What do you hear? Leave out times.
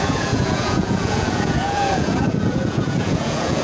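Wind rushing and buffeting over the microphone on a spinning amusement-park rocket ride, a dense steady rumble, with voices faintly heard through it.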